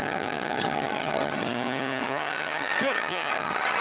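Football stadium crowd noise with many voices shouting and cheering, and one sharp thump a little under a second in, the boot of a field goal kick. The shouting swells in the middle seconds as the kick is good.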